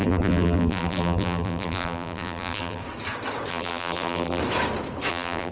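Metal chain rattling and clinking against a sheet-metal door as it is handled at the door's handles, in irregular clinks and clanks.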